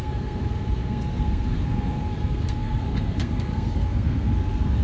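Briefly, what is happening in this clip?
Airliner cabin noise on approach: a steady low rush of airflow and engines, with a thin steady whine of the flap drive as the flaps extend.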